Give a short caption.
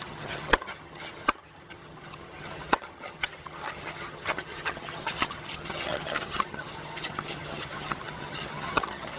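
Courtside ambience at a clay-court tennis match between points: indistinct spectator chatter with scattered, irregular sharp knocks and a steady low hum.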